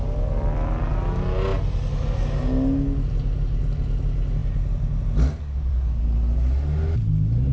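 Infiniti G37's V6 engine and exhaust heard from inside the cabin while driving: a steady drone, one sharp pop about five and a half seconds in, then the revs rising as the car accelerates.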